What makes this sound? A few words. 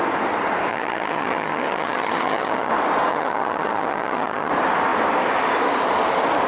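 traffic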